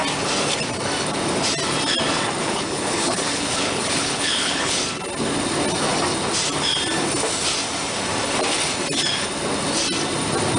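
Cedar shake mill machinery running: a steady clattering din of metal and wood, with a brief high squeal about every two and a half seconds as the machine cycles.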